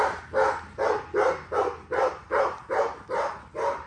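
A dog barking over and over in a steady rhythm, about two and a half barks a second, growing slightly fainter towards the end.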